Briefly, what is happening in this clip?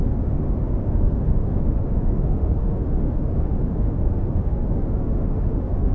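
Steady brown noise: an even, deep hiss, strongest in the bass and thinning out toward the highs, with no events or changes.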